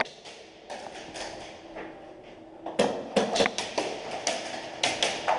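Airsoft guns firing in an indoor arena: sharp clacks of shots and BBs striking plywood walls. There is one sharp crack a quarter second in, then a quick irregular run of shots and hits from about three seconds in.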